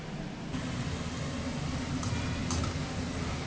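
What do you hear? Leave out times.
Sweet potato fries sizzling steadily in hot oil in a stainless steel pot, with a steady low hum underneath. A handful of sharp clicks of a metal utensil against the pot are scattered through.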